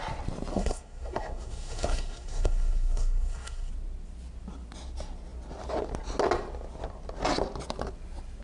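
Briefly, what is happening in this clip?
Hands handling cardboard and foam packaging: irregular rustles, scrapes and light taps as the foam sheet comes off and the epilator is lifted out of its cardboard tray.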